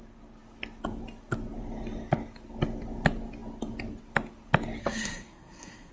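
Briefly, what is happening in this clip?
Irregular clicks and taps from computer input while drawing digitally, with stretches of low rustling or scraping noise in between. A faint steady low hum runs underneath.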